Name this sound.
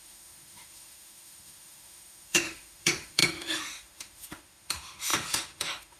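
spatula and pan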